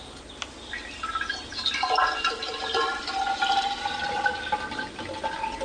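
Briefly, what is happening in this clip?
Petrol being poured into a measuring jar.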